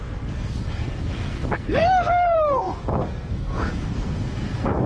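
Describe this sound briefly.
Wind buffeting the microphone of a head-mounted camera while skis run through deep powder snow, a steady loud rush throughout.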